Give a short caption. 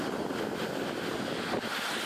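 Steady rushing noise of a snowboard running down a groomed slope: the board scraping over the snow, with wind buffeting the microphone.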